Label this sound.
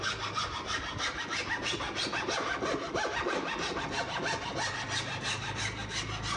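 saw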